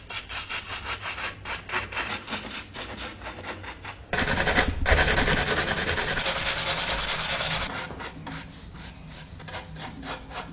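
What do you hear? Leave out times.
Paintbrush bristles swishing over a wooden box in quick repeated strokes as the surface is painted.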